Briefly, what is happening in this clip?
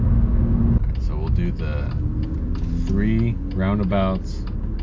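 BMW M2 Competition's twin-turbo straight-six heard from inside the cabin while driving: a steady engine drone over deep road rumble.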